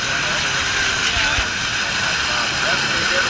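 Snorkeled ATV engine running steadily while bogged in deep mud, with a murmur of spectator voices behind it. A brief thump about a second in.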